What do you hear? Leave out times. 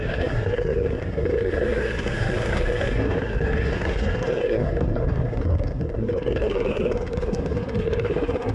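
Electric skateboard rolling at speed: wind buffeting the microphone and wheels rumbling on pavement, with the motor's thin whine slowly rising and falling in pitch as the board speeds up and slows down.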